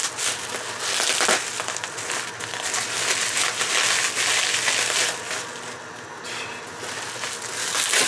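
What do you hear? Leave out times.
Bubble wrap being crinkled and pulled open by hand: a steady crackling with several sharper, louder cracks.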